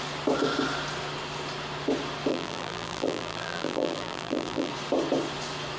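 Marker writing on a whiteboard: a run of short, irregular taps and strokes, about two a second, as the pen tip meets the board. A steady low hum runs underneath.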